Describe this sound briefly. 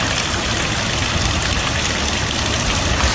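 Water gushing steadily from the open drain valves at the base of full plastic rainwater tanks as they are emptied.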